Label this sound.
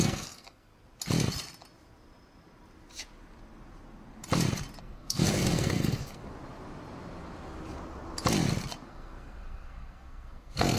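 brush cutter engine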